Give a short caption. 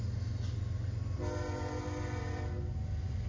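BNSF diesel freight train passing through a level crossing, its locomotives and cars making a steady low rumble.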